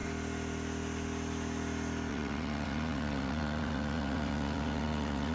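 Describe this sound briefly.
Pulsar PG2000iS 2000-watt inverter generator running full tilt under a load of about 15 amps (an 1875-watt blow dryer on high plus a fan), a steady drone that grows slightly louder; it is handling the load like a champ.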